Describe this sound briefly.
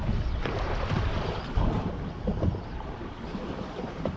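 Wind buffeting the microphone over choppy sea, with water slapping and washing against the boat's hull.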